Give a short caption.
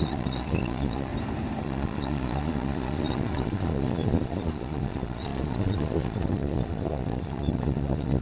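Heavy diesel construction machinery running steadily in a low rumble, with scattered faint clicks and clinks over it.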